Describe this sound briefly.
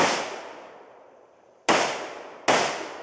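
About a dozen gunshots, mostly in quick pairs with short pauses between the pairs, each a sharp crack with a trailing echo. The last shots come from a Heckler & Koch MR556 semi-automatic rifle.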